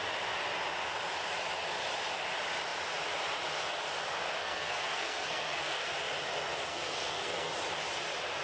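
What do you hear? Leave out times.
Boeing 737-800's CFM56-7 jet engines running at low taxi power, a steady rushing jet noise with a faint high whine.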